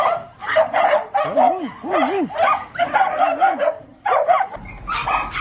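Several kooikerhondje dogs in kennel runs barking continuously, several barks a second, with a few high rising-and-falling whines among the barks.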